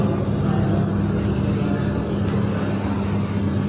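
A steady low hum under a faint, even rushing noise, with no clear events or changes.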